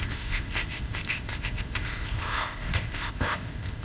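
Fingers pressing and smoothing a freshly glued, folded cardstock envelope: soft irregular paper rubbing and scratching, with one sharper tick about three seconds in.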